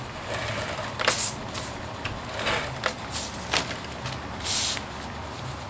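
Handling and adhesive sounds at a craft table: an ATG tape gun running tape onto a card panel, then card stock laid on a card base and pressed down, giving a few light clicks and short paper rustles.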